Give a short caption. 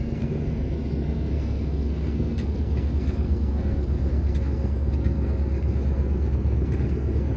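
Diesel-hauled freight train passing close by: a steady heavy rumble with wheels clicking over the rail joints.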